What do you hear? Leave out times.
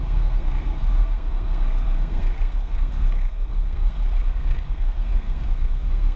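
Audi S4's engine running hard on a track lap, heard from inside the cabin under a constant heavy low rumble of road and wind noise. The engine note holds steady.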